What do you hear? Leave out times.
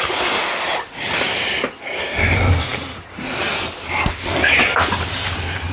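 Furnace running.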